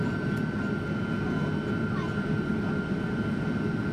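Steady cabin drone inside a Boeing 767-300 airliner on approach: a low rumble of jet engines and airflow with a thin steady whine above it.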